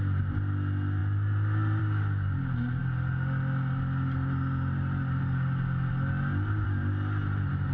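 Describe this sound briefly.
A race-prepared car's engine, heard from inside the cabin during an autocross run.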